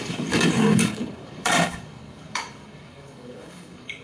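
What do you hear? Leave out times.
Ceramic plates knocking and clinking as they are moved and stacked on a tabletop: a handful of separate sharp knocks.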